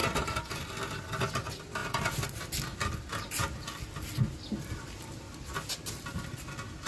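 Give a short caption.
Large concrete basin rolled on its rim over a concrete floor.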